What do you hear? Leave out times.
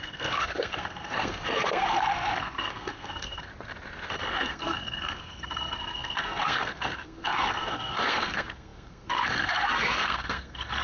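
Electric RC rock racer (Axial Yeti) driven in short spurts of throttle, its motor and gears giving a thin high whine, with tyres scraping and crunching over wooden timbers and dry leaves.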